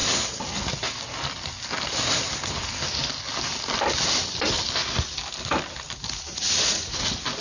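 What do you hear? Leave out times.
Clear plastic bag crinkling, and grain rustling as it is scooped by hand from an open sack into the bag, in irregular bursts.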